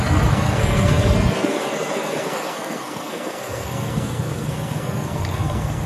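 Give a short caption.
John Deere 310K backhoe loader's diesel engine idling steadily.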